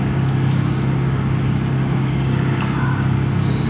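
Steady low hum with an even hiss of background noise, unchanging throughout.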